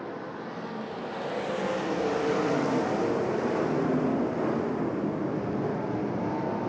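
A pack of 410 sprint cars accelerating hard together from a green-flag race start on a dirt oval, their 410-cubic-inch V8 engines running at high revs in overlapping tones. The sound swells about a second in and then holds.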